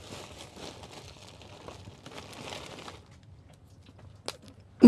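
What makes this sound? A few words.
plastic wrapping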